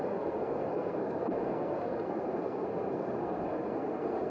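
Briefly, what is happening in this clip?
Steady rush of a flowing river.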